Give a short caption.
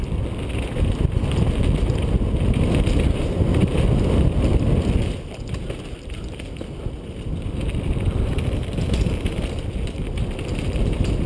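Downhill mountain bike running fast over a rough dirt trail: a steady rumble of wind buffeting the microphone and tyres on dirt, with a few sharp knocks and rattles from the bike over rocks.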